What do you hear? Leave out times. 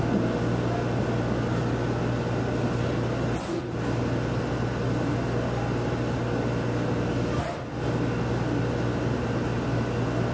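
Steady rush of air from a portable paint booth's ventilation and a spray gun's air hiss while paint is sprayed, over a low hum, dipping out briefly several times.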